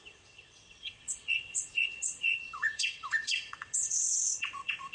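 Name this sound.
songbird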